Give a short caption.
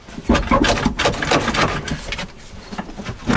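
Rear bench seat of an old car being wrenched up and shifted by hand: irregular bursts of creaking, scraping and rustling from the seat springs and upholstery.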